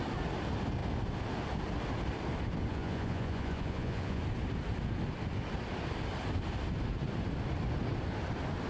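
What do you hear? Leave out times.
Sea surf washing onto a beach, with wind buffeting the microphone in a steady loud rush.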